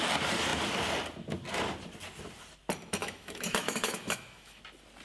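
Hard plastic tool case scraping and shifting on a tabletop as it is laid flat, then a quick series of sharp clicks and knocks from about two and a half seconds in as its latches are snapped open.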